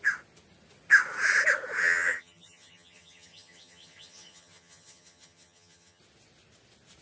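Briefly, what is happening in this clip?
Male black grouse calling on the lek: four short calls.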